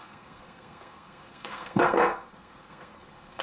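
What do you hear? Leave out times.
Paper being handled and folded by hand: light crinkles and small taps.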